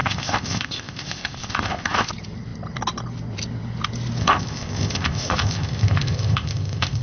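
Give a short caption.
A brush scrubbing a demolition hammer's metal housing in a basin of kerosene, with rapid clinking and scraping of metal parts and pliers.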